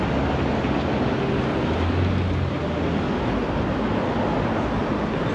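Busy city street traffic: a steady rumble of engines and tyres, with a low engine hum that swells briefly about one and a half seconds in.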